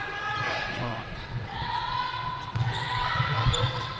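Netball in play in a large hall: low thuds of the ball and players' feet on the court, mostly in the second half, under faint voices of players and spectators.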